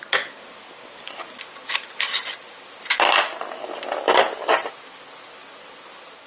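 Short cut lengths of 1/2-inch type L hard copper pipe and a small tube cutter being handled on a table: a string of sharp metallic clinks and taps. The loudest comes a little over three seconds in.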